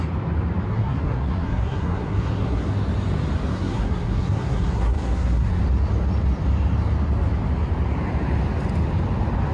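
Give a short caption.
Steady road traffic noise.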